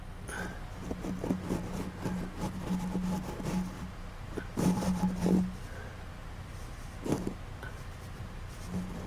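Small handling noises, scrapes, taps and clicks, as a thin wire tool works a small sculpted head, with a cluster of louder knocks about four and a half to five and a half seconds in. Under them runs a low hum that comes and goes.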